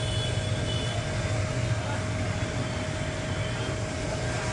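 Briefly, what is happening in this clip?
GMP 3 HP, 160-bar electric high-pressure washer running, its motor and pump giving a steady low hum with a thin steady whine above it, while the water jet hisses out of the gun.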